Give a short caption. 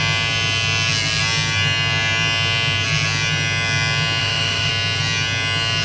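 Electric pet hair clippers running with a faint, steady buzzing hum as they shave a Persian cat's long fur.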